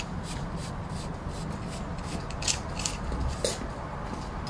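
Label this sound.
brake cable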